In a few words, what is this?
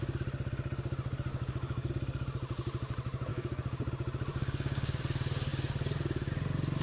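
motorcycle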